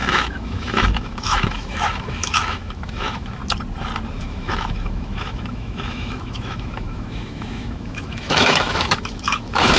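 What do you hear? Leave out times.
Potato crisps being crunched and chewed with the mouth close to the microphone, in many irregular crackles.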